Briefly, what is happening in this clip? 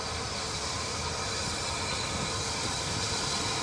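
Rebuilt Bulleid West Country Class Pacific steam locomotive moving slowly towards the listener, a steady rushing, hissing sound growing a little louder as it nears.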